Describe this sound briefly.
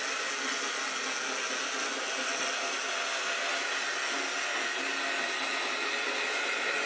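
Rivarossi HO-scale Norfolk & Western Y6b 2-8-8-2 model locomotive running on its track: the electric motor and gear train give a steady whirring, with the wheels rolling on the rails.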